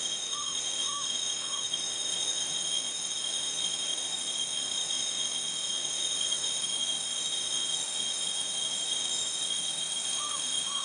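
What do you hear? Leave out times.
Roaring waterfall noise pushed through narrow EQ peaks so it rings at several steady high pitches, like a chorus of autumn insects, with a slight tremolo wobble.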